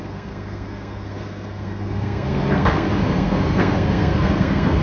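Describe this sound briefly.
Indesit IDC8T3 condenser tumble dryer running mid-cycle: a steady motor and drum hum with occasional knocks.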